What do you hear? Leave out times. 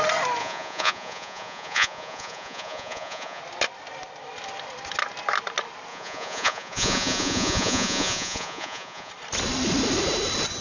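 Compact trim router routing a recess into a wood slab.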